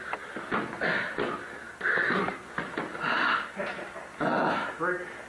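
Sparring in boxing gloves: a run of sharp, forceful exhaled breaths and grunts, with a few short slaps of gloves landing, and a brief voiced grunt near the end.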